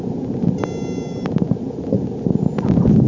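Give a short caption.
Cessna 172 landing, heard inside the cabin: a steady low engine and airflow rumble with scattered clicks.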